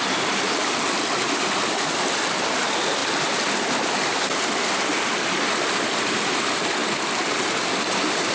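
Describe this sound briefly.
Water of a small rocky stream rushing steadily over stones.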